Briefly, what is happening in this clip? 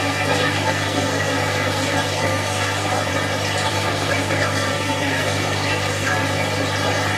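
Electrolux EWF9042R7WB front-loading washing machine with water running steadily through it, over a steady low hum.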